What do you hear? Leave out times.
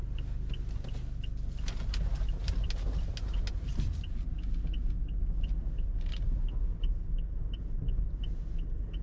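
Toyota Kijang Innova Reborn's 2.4-litre 2GD-FTV four-cylinder turbo diesel and tyre noise while driving: a steady low drone with scattered clicks and knocks.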